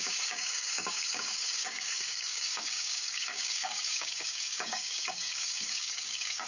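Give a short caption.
Chopped garlic with cumin and mustard seeds frying in hot oil in a kadai.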